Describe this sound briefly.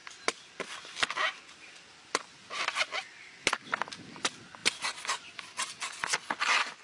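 A large knife chopping into the husk of a young green coconut.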